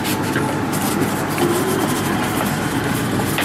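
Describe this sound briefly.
A flat paintbrush stroking paint across watercolour paper: faint scratchy brushing with a few soft ticks.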